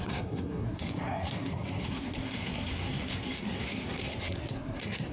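Small metal clicks and rattles from a Pony corner clamp being handled as its threaded screw is wound by the T-handle. The clicks are scattered, with a sharper one about half a second in and another near the end.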